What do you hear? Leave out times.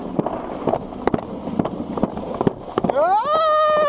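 Alpine slide sled running fast down its trough: the wheels rumble steadily, with dense, irregular rattling clicks.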